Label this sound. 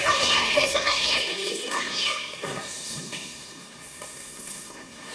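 children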